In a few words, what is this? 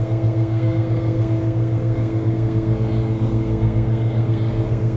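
hum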